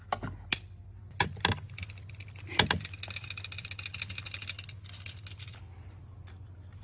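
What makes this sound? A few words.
grill basket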